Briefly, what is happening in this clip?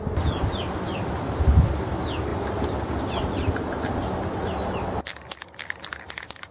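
Masking tape pulled from the roll and torn while a brake caliper and rag are handled on a workbench, with short squeaky strips of sound and a couple of low knocks.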